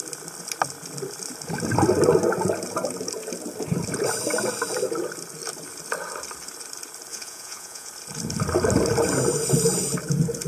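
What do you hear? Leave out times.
Underwater ambience: a constant fine crackling.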